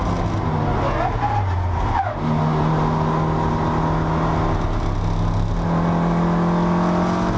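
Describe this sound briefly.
Racing car's engine heard from inside the cockpit under hard use on track. The pitch climbs steadily as the car accelerates and drops at gear changes or braking.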